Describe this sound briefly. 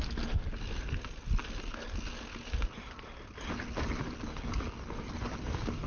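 Silverback mountain bike ridden over rough trail: tyres rumbling over the dirt, with irregular knocks and rattles from the bike over bumps.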